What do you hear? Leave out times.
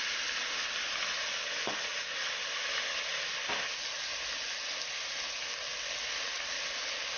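Raw chicken breast pieces sizzling in hot oil with onion and garlic in a stainless steel pot.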